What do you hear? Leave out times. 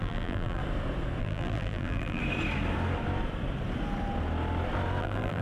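Yamaha R15 V3's 155 cc single-cylinder engine running hard in traffic, its pitch climbing as it accelerates and falling back several times.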